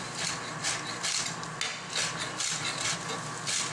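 Chef's knife chopping fresh parsley on a cutting board: a steady run of knocks, about two to three strokes a second, with one sharper, louder knock a little under two seconds in.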